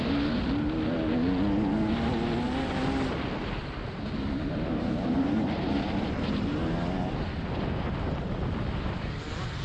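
TM 300 motocross bike's engine revving up and down as the rider accelerates and shuts off through the bends of a dirt track; the engine note drops about three seconds in and climbs again soon after.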